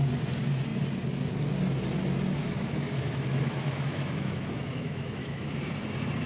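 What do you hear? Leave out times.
A steady low rumble throughout, with a few light clicks of a metal spoon and fork against a ceramic bowl.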